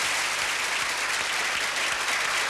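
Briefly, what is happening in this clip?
Studio audience applauding steadily, a dense continuous clapping.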